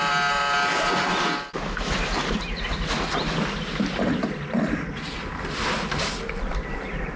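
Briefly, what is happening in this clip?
Small electric blower spinning up and running with a steady high whine, blowing the smoke of a burning anti-varroa fumigation tablet into a beehive.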